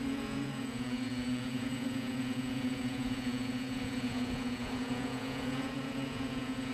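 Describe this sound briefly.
Electric hexacopter's brushless motors and propellers heard from on board: a loud, steady drone whose pitch wavers slightly with throttle.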